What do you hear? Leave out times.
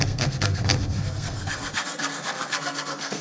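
Small hacksaw cutting through a white plastic strip clamped to a table.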